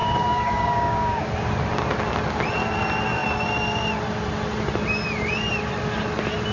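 A large fireworks display going off as a dense, continuous rumble of bursts with a few sharper cracks. Several long whistle tones, some wavering up and down, sound over it.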